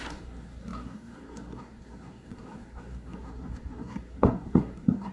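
Hands working modeling clay into a deer ear's plastic ear liner: faint handling and rubbing, with a brief rustle at the start. Three dull knocks come close together near the end, the loudest sounds here.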